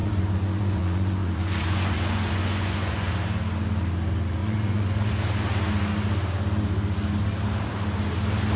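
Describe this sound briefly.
An engine running steadily: a low, even hum with a few overtones that never changes pitch.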